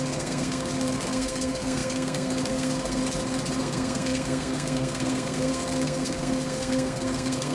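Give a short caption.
CO2-shielded flux-cored arc welding (FCAW) laying a continuous vertical-up bead: the steady, unbroken crackle of the arc, with a steady hum beneath it.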